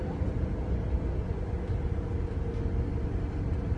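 Alexander Dennis Enviro 200 MMC bus's engine and Voith automatic gearbox heard from inside the passenger saloon: a steady low drone with a whine that holds roughly one pitch while the bus runs along.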